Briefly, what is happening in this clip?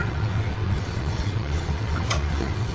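Wooden spoon stirring a bubbling soy-sauce liquid in a stainless steel saucepan, with a scatter of light clicks as the spoon taps the pan, over a steady low hum.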